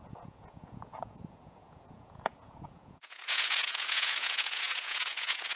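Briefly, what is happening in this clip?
Knife chopping a green bell pepper on a plastic plate resting on a wooden stump.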